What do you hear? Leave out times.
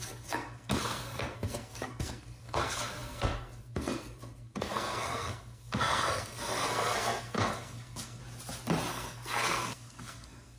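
Cork wallpaper being worked by hand on the wall: repeated rubbing and smoothing strokes over the cork, with scattered sharp taps and clicks. A steady low hum sits underneath.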